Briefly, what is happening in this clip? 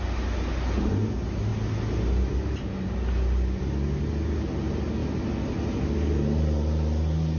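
Loud straight-piped Detroit Series 60 14-litre diesel of a 2006 Western Star semi truck running under way, heard from inside the cab in a tunnel. Its engine note shifts pitch several times.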